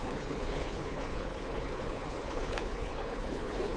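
Steady low hum and water rush from a running reef aquarium's pumps and circulating water.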